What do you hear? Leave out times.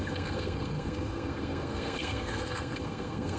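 Steady low wind and water noise around a fishing boat.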